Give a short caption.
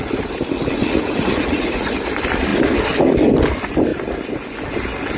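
A vehicle engine running steadily.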